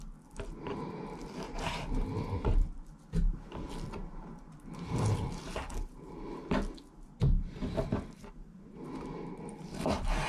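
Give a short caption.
Chef's knife cutting raw beef on a wooden chopping board.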